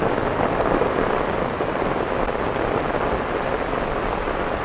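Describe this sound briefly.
Heavy rain falling on wet pavement and road, a steady, even downpour with no breaks.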